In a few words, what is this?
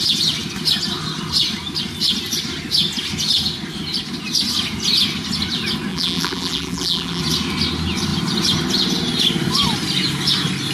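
birds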